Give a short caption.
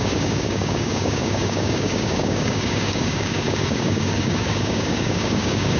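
Car air conditioning running, the dash vent blowing a steady rush of air with a low hum underneath. The system is cooling: the vent air falls from the mid-40s to the mid-30s °F.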